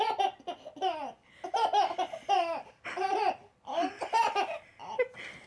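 Baby laughing in a string of short bursts of giggles and belly laughs, each burst broken into quick pulses with brief pauses between.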